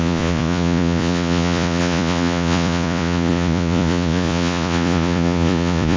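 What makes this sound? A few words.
ocean waves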